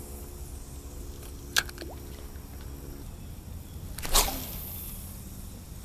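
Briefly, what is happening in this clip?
Spinning rod and reel being handled for a cast.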